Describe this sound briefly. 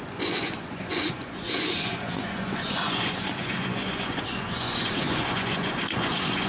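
Hands turning chicken eggs in dry husk bedding.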